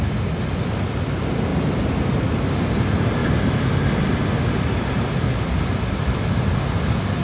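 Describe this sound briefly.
Rough sea surf breaking and washing over rocks below the cliffs, a steady low wash with no distinct crashes, mixed with wind buffeting the microphone.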